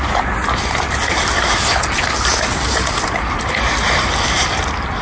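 A giant-breed dog chewing and smacking its lips as it eats a wet pile of raw vegetable kimchi: irregular wet clicks and crunches, several a second.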